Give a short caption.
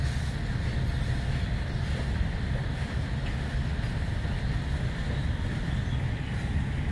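Freight train of new open-top box wagons rolling past: a steady low rumble of wheels on rail, with a few faint clicks.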